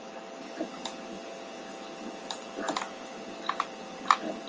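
Scattered computer mouse clicks, some in quick pairs, over a faint steady hum.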